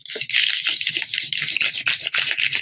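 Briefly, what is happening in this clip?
Wax crayon colouring on a brown paper bag.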